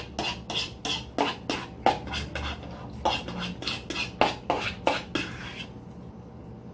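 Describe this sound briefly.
Cutlery scraping and clinking against a plate.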